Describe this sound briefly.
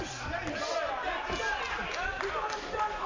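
Boxing crowd and ringside voices shouting over one another.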